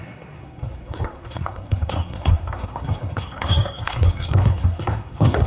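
Table tennis rally: the celluloid ball clicking off the rubber-faced bats and the table in a quick, uneven series, with a few heavier thumps from the players' footwork on the court floor.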